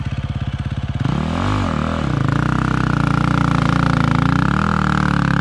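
KTM dirt bike engine chugging at low revs, then revving up about a second in and pulling hard up a steep, loose rocky climb. Its pitch rises and dips with the throttle.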